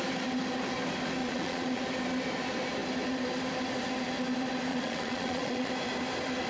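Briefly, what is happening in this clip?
Empty coal train's hopper cars rolling past, with a steady drone and wheel clatter.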